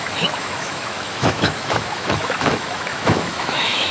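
Steady rush of a waterfall, with about five sharp snaps between about one and a half seconds in and near the end. The snaps fit the swish of cloth sleeves as the arms are whipped through kung fu form movements.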